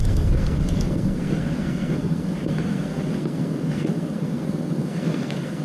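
Spinning reel being cranked on a lure retrieve: a soft steady whir with a few light clicks, around two and a half and four seconds in.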